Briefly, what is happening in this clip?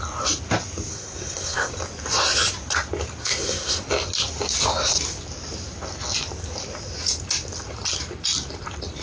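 Mouth sounds of a person eating: biting meat off a chicken drumstick and chewing it with rice, a steady run of short clicks.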